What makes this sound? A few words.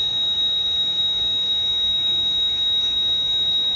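heart monitor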